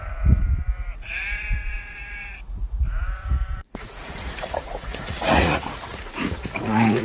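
Sheep bleating: three long, wavering bleats in quick succession. About halfway through the sound cuts off abruptly, and after some rustling a black bear gives a low growl near the end.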